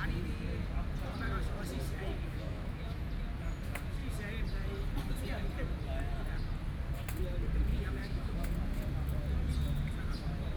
Wenchang Park, Taoyuan County - Hot noon
Chat with a group of elderly people under the big tree, Sony PCM D50 + Soundman OKM II
Taoyuan County, Taiwan